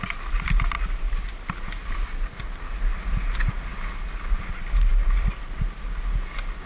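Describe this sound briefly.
Wind rushing over a helmet-mounted action camera's microphone during a fast ski run, a constant low rumble.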